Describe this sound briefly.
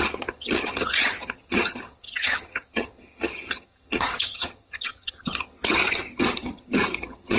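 A person chewing Pringles crisps.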